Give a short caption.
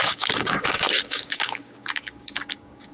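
Foil wrappers of hockey card packs crinkling as a handful of packs is shuffled and fanned in the hands, thinning to a few scattered crackles.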